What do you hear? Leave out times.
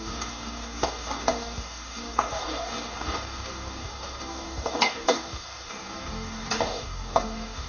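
Chopped onions and green chillies sizzling in hot oil in a metal pot, stirred with a metal spatula that scrapes and clicks against the pot many times.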